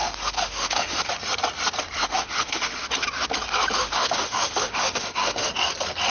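Hand bow saw cutting through a tree trunk, its blade rasping through the wood in quick, even back-and-forth strokes.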